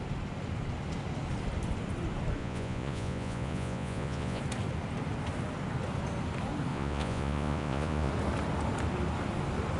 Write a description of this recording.
commercial gallery exit, air conditioning, street, car crossing people talking, Captation ZOOMH4n